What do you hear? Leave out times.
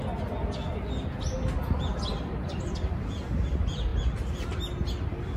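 Small birds chirping in short, scattered notes over a steady low background rumble.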